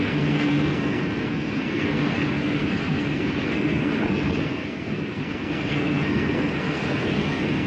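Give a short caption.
Freight train cars rolling steadily past, a continuous loud rumble of steel wheels on the rails.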